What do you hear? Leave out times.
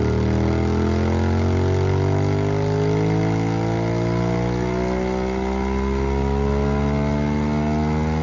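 Yamaha R7's 689 cc parallel-twin engine, breathing through an M4 exhaust, running on a roller dyno.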